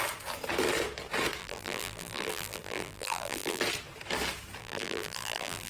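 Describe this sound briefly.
Ice being crunched between the teeth: a rapid run of sharp cracks and crunches.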